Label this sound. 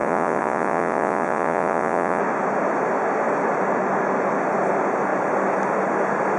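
train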